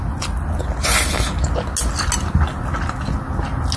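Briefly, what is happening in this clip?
Eating instant cup ramen: noodles slurped in several noisy bursts.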